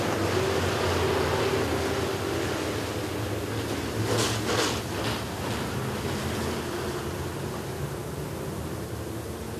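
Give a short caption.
Several dirt-track modified street race cars running hard around the oval, their engines wavering in pitch as they go through the turns.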